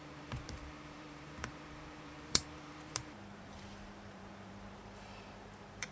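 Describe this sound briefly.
Small plastic LEGO-compatible bricks and figure parts clicking and tapping as they are handled: a cap pressed onto a crewmate figure and the figure set onto a studded baseplate.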